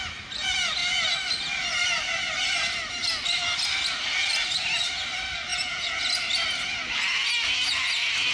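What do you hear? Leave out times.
Dense chorus of many birds chirping and squawking over one another, growing louder at times, typical of the outback evening gathering at dusk.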